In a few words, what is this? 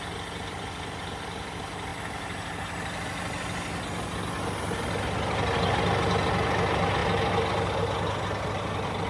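truck engine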